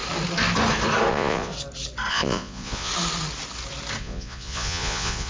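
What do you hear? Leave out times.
Uncooked rice poured from a plastic bag into a pot, the grains hissing and rattling against the pot.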